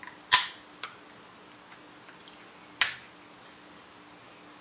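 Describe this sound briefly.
Crab leg shell snapped open by hand, close to the microphone.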